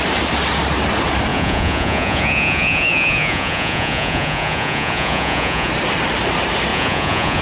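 Sea surf washing steadily onto a shallow sandy beach, small waves breaking and running up the sand. A brief high wavering tone is heard about two and a half seconds in.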